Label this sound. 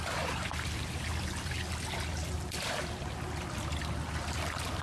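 water splashing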